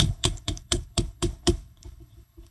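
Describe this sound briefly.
Metal balloon whisk working soft butter in a glass bowl.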